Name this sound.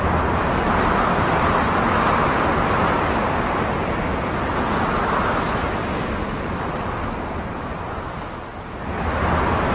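noise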